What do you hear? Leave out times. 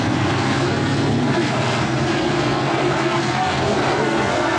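A field of IMCA Modified dirt-track race cars at racing speed, their V8 engines blending into one loud, continuous drone whose pitch rises and falls as the cars pass through the turns and down the straight.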